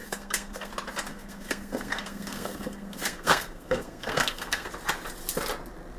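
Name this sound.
kitchen utensils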